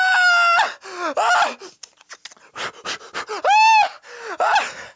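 A man's high-pitched yelling and shrieking as mock battle cries: a held cry at the start, a few short yelps, then a loud rising-and-falling shriek about four seconds in.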